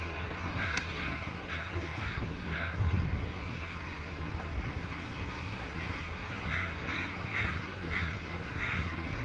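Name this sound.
crow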